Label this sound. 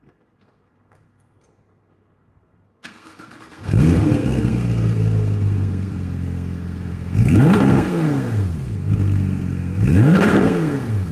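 car engine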